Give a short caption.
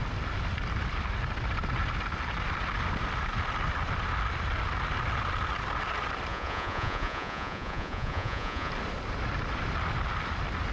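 Wind rushing over the camera microphone and skis sliding over the snow during a downhill run.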